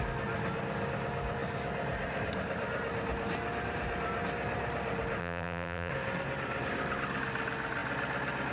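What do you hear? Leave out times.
Diesel truck engine idling steadily.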